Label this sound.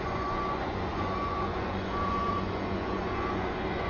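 backup alarm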